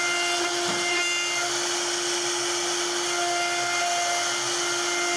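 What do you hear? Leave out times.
CNC router spindle motor running with a steady whine while its small cutter carves a relief into solid wood, over a constant cutting hiss.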